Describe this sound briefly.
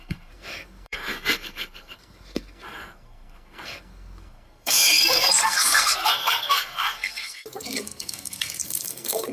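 Soft scattered taps.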